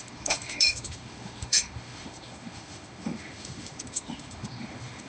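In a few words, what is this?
jingling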